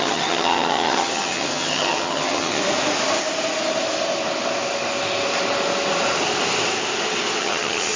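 Keihan 7000-series electric train (set 7002) moving along a station platform: rolling noise with a steady whine from its VVVF inverter motor drive.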